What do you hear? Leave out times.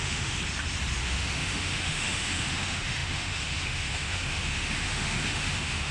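Steady seaside ambience: wind rumbling on the microphone over the wash of surf, with no distinct event standing out.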